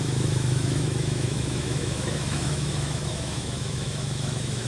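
An engine running steadily: a loud, even low hum.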